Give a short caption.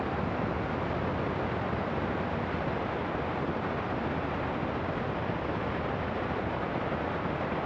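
Zenith CH 750 Cruzer light aircraft in cruise flight: a steady rush of wind over the wing-mounted camera, with the engine and propeller droning under it, unchanging throughout.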